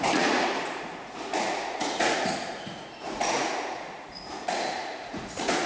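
Squash rally: sharp cracks of the ball off rackets and the walls about once a second, each ringing out around the court. A few short high squeaks of shoes on the wooden floor between shots.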